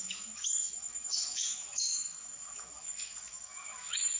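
Short high-pitched chirps, several in quick succession, then a pause and two or three more near the end, over a steady high-pitched whine.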